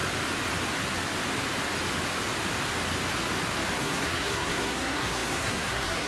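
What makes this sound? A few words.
noise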